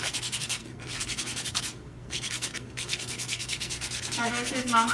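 A fingernail being buffed with an abrasive nail buffer in rapid back-and-forth strokes, with short pauses about one and two seconds in.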